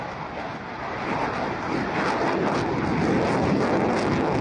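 Fighter jet engine roaring during takeoff and climb-out, swelling in loudness to a peak about four seconds in, with a harsh crackle in the noise.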